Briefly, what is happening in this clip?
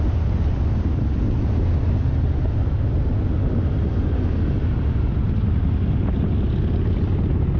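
Motorcycle engine running steadily at riding speed, with wind rushing over the microphone; the engine note rises a couple of times as the throttle opens.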